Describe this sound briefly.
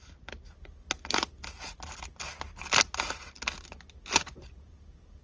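Scissors snipping across the top of a plastic-foil candy packet: a run of sharp cuts with the wrapper crinkling.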